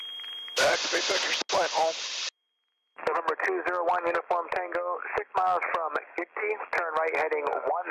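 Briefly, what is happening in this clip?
Aircraft VHF radio heard through the intercom, cutting in and out as the squelch opens and closes.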